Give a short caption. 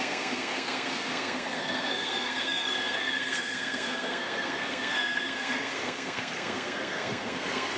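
Electric-hauled passenger train pulling in along a station platform, its coaches rolling past with a steady rumble. High wheel and brake squeals come and go over it as the train slows to a stop.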